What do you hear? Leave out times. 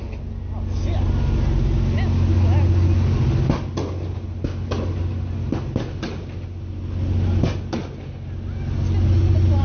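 A boat's engine runs steadily with a low drone while under way.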